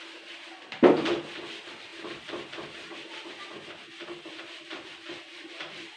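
Whiteboard duster being rubbed across a whiteboard in quick repeated wiping strokes, with a sharp knock against the board about a second in.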